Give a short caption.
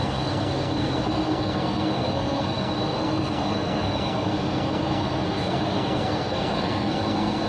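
45 mm LD blown film extrusion plant running: a steady mechanical drone with a constant high-pitched whine and a low hum from its motors and drives.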